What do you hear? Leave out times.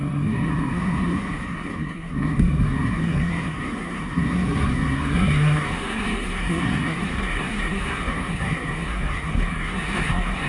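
Vespa PX200 scooter's two-stroke single-cylinder engine running on a winding descent.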